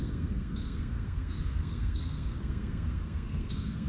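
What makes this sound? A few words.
animal call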